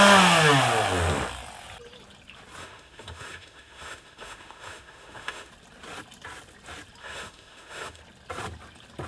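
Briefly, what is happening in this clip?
Small electric palm sander running steadily on bare wooden deck boards.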